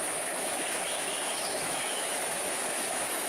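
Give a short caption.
Outdoor natural ambience: a continuous high-pitched insect drone over the steady hiss of running water, with faint short chirps recurring throughout.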